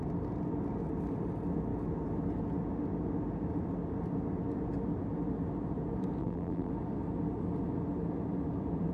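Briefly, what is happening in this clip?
Jet airliner cabin noise in cruise flight: a steady low roar of engines and airflow with a faint hum, heard from inside the cabin by a window seat.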